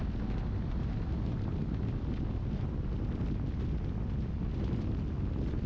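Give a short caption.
Wind buffeting the microphone, a loud, steady low rumble, with vehicle traffic noise underneath.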